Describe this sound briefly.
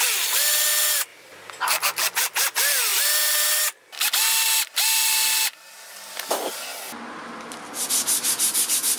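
Hand-tool workshop work.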